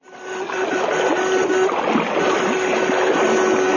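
Shallow river water splashing and rippling around a person's legs as he wades over a rocky streambed, with a steady whine running under it. The sound comes in just after the start, following a brief gap.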